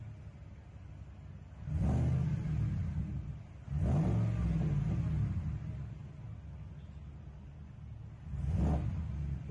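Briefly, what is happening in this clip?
2020 Chevy Silverado Trail Boss exhaust fitted with a Magnaflow muffler in place of the factory muffler, rear resonators removed and stock up front.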